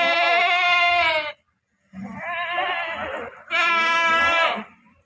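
Goats bleating: a long, loud, wavering bleat that breaks off about one and a half seconds in, then a rougher, hoarser bleat and another loud bleat, each about a second long.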